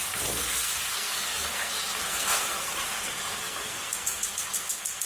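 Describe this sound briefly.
Food sizzling as it fries in a pan on a gas hob, stirred with a wooden spoon.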